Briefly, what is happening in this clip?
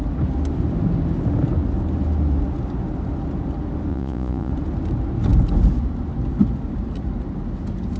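Steady low rumble of a car being driven, engine and tyres on a wet road, heard from inside the cabin.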